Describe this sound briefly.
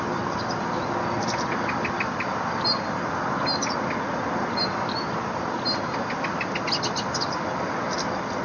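Wild birds calling.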